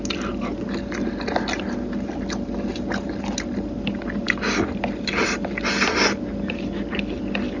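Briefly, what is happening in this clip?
Close-up eating sounds: a person chewing rice and side dishes with the bowl held at the mouth, with irregular sharp clicks of chopsticks against the bowl. A faint steady hum runs underneath.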